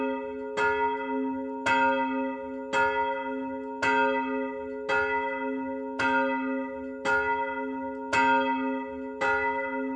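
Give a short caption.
Electrically swung church bell ringing.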